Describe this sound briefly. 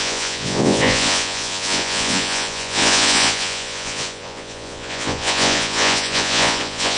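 Plastic parcel packaging being unwrapped by hand: a black plastic outer wrap and a gold plastic mailing bag rustle and crinkle, with several sharper crackles as they are pulled apart and lifted.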